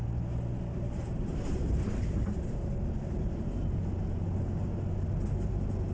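Overhead high-voltage power lines humming steadily, a low hum under a constant rushing, crackling noise.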